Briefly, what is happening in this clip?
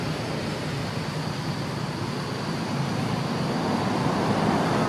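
Steady outdoor ambient noise.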